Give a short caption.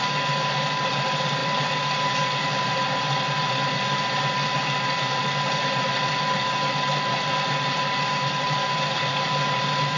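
Thermomix food processor's motor running steadily at speed 5, mixing pancake batter, with a steady high whine over a low hum.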